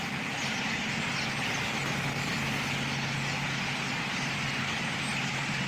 Otmoor RSPB reserve, Oxford, UK - Starlings coming in to roost after murmuration
An estimated 50,000 birds roosted in the reed beds during the winter months, and large numbers still do. I put the recorder in a Hawthorn bush and retreated to some cover to watch the birds coming in to roost in the reed beds. Greylag geese flew over at various points and Mallard and other wildfowl can be heard, along with a couple af light aircraft of course....Sony M10 with built in mics.